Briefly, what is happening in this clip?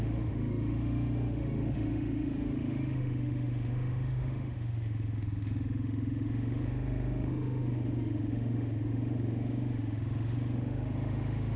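ATV engine running at a steady pace while the quad rolls along a dirt trail.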